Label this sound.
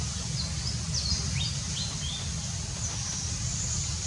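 bird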